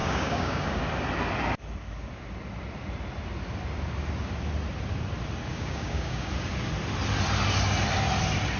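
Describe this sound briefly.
Road traffic on a multi-lane city road, buses and cars running past with a steady low rumble.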